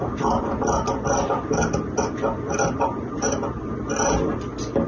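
Scissors snipping through lightweight stretch fabric: a steady run of short, crisp cuts, two to three a second, stopping near the end.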